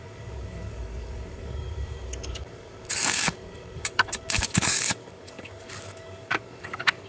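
Stick-welding arc crackling in several short bursts, each under a second long, as a flux-coated electrode tack-welds a nut.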